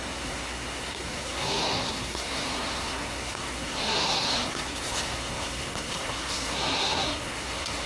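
A person breathing heavily through the nose three times, about every two and a half seconds, the middle breath loudest, with scattered faint clicks from the engine parts being handled.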